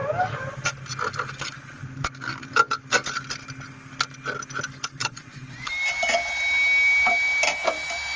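Steel brackets and hand tools clinking and knocking on a steel workbench. About five and a half seconds in, a small handheld electric rotary tool starts with a short rising whine, then runs at a steady high pitch.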